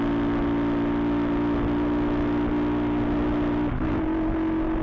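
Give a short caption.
Benzer Yankee 50cc moped's single-cylinder four-stroke 139FMB engine running steadily while riding along.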